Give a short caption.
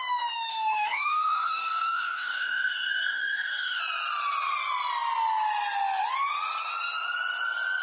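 Ambulance siren wailing.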